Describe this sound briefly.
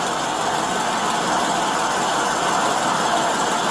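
Steady vehicle noise, an engine running with road hiss, growing gradually louder.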